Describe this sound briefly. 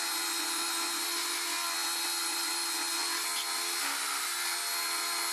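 Milling machine spindle running a carbide end mill through mild steel under flood coolant: a steady machine whine over the constant hiss of the cut.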